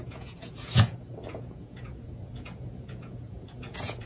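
A single sharp plastic click about a second in, as the boombox's function slide switch is moved to the tape setting, then a few faint ticks of handling.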